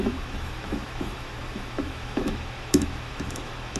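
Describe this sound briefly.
Workshop handling noises from parts and hand tools: scattered small clicks and knocks.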